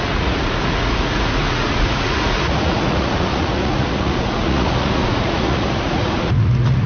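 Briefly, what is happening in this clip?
Steady rush of water from a large waterfall.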